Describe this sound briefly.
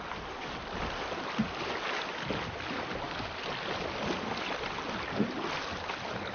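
Creek water rushing through a riffle around a kayak, easing a little as the water calms.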